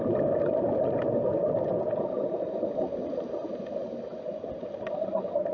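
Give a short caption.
Underwater sound of a scuba diver's breathing.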